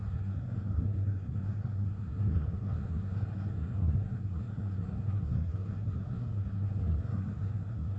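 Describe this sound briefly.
Car engine idling, heard from inside the cabin as a steady low hum, with rain and gusty wind on the car as an even hiss over it.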